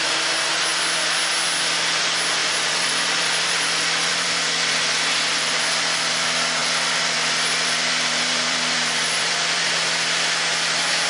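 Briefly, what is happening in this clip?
Handheld electric belt sander running continuously as it sands along the curved edge of a long wooden piece: a steady motor whine over the hiss of the abrasive belt on wood.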